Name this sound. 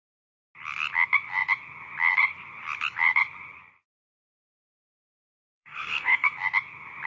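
frog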